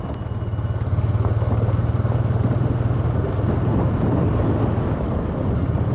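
Motorcycle engine running steadily while riding along at low speed, with road and wind noise.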